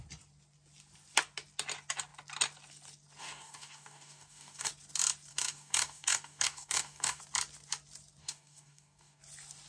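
A Beretta shotgun being handled in gloved hands: a sharp click about a second in, scattered small clicks, then a run of short, evenly spaced scratchy strokes, about four a second, for some three seconds.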